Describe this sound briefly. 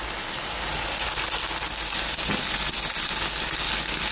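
Beaten egg for a Korean rolled omelette (gyeran-mari) sizzling in a nonstick frying pan as it is rolled over with spatulas.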